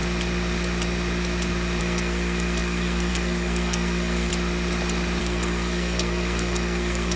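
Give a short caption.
Homemade all-electromagnet motor running, with reed-switched electromagnets and a spinning rotor of two U-tron coils. There is a steady low hum and a rapid, uneven ticking throughout.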